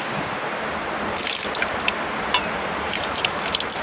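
Liquid poured from a vacuum flask into its cup, splashing and trickling onto the ground from about one and a half seconds in. A single knock comes just after the start.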